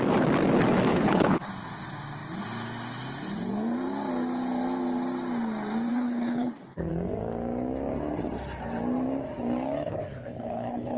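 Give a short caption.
Ford 6.0 Power Stroke turbo-diesel V8 engines revving hard in a string of clips: a loud full-throttle run.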